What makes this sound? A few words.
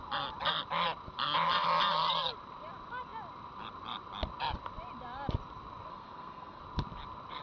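goose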